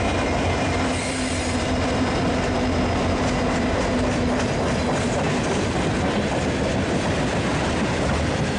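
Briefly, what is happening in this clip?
A diesel-hauled freight train approaches and passes.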